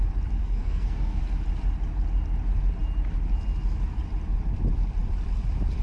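Steady, uneven low rumble of wind buffeting the microphone mixed with the drone of the large container ship OOCL Vancouver passing close by. A few faint, short high beeps from a distant reversing alarm come and go in the first half.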